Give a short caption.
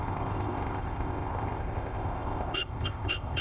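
Single motorcycle engine running steadily at low trail speed over a rough dirt track.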